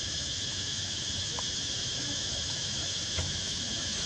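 Steady high-pitched insect chorus droning without a break, with two faint clicks about a second apart in the second half.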